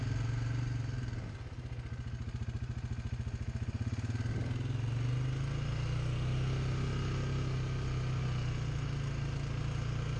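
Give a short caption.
ATV engine running under way.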